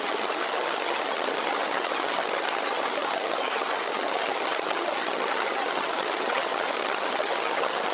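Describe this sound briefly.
Shallow, rocky river rushing steadily over stones and a low weir, a constant even wash of water.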